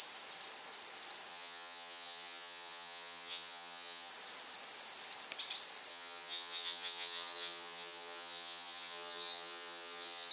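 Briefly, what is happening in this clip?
Steady chorus of crickets and other insects, a continuous high trilling in two pitch layers.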